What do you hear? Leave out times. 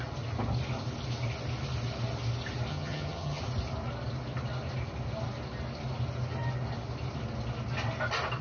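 Dishes, pots and cutlery clattering at a kitchen sink, in two bursts of sharp knocks and clinks.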